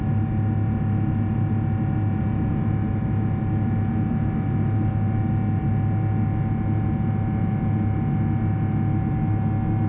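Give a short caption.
Steady jet airliner cabin noise from a Boeing 777-300ER in flight: engine and airflow rumble with a deep hum and a steady whining tone on top.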